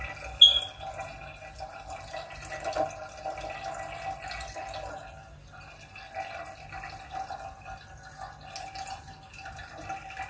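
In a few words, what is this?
dripping liquid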